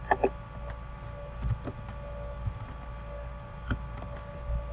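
Computer keyboard keystrokes: a few scattered, faint clicks as a short line of code is typed, over a low steady hum with a faint constant tone.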